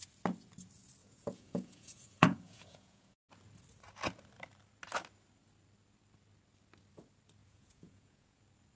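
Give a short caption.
Small plastic vials, resealable bags and resin diamond-painting drills being handled. Scattered clicks, taps and brief rustles come with quiet gaps between them as the vials are filled and set into a plastic storage case.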